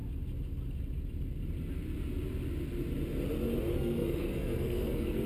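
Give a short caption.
Car engine idling steadily, a low rumble heard from inside the cabin.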